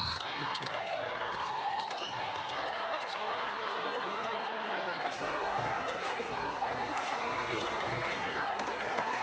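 Basketball being dribbled on a hardwood gym floor during a game, the bounces heard through a steady din of crowd and player voices.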